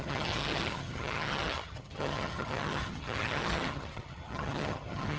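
Skis hissing and scraping across snow on a downhill run, the hiss swelling four times as the skis bite in, over a steady rumble of wind buffeting the microphone.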